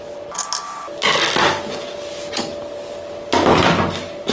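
Hard parts clattering and scraping as the stand is unscrewed and taken off a compact desktop PC: a few separate knocks and scrapes with short clicks between them.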